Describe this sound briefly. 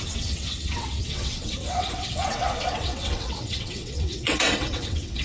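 Cooking oil sizzling and crackling in a hot wok on a gas stove.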